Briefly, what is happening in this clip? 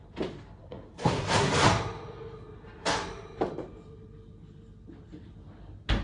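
A metal bundt cake tin set down on the kitchen counter and the oven being handled.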